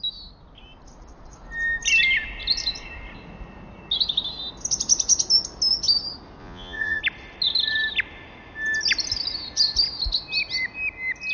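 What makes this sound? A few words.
birds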